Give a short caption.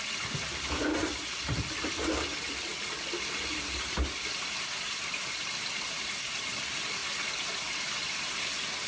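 Steady hiss of kitchen background noise.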